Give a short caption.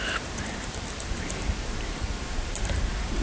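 Soft, scattered small clicks and light taps close to the microphone.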